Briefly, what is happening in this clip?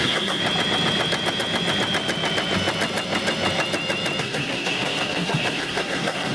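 Usha Janome Excella electric sewing machine running steadily, stitching a saree hem with its hemming stitch: a rapid, even needle clatter over a high motor whine.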